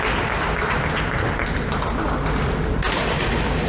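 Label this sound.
applause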